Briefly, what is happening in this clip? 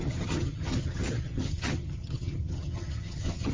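Young puppies' paws padding and scratching on crinkly puppy pads and a blanket: scattered light clicks and rustles over a low steady hum.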